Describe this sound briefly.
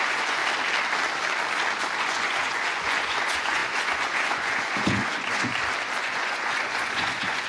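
Audience applauding steadily, a dense, even clapping that breaks out all at once.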